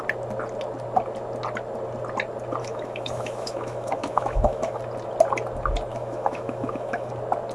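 A person drinking water from a plastic bottle: soft swallows and many small wet mouth-and-liquid clicks, with two deeper gulps past the middle, over a faint steady hum.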